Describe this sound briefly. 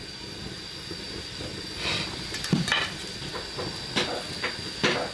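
A kettle on a wood-fired stove hissing with a thin high whine as the water nears the boil, over the fire burning.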